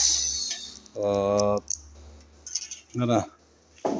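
Sheet-metal cover of a forage chopper being opened by hand, a metallic scrape and rattle that fades over about the first second.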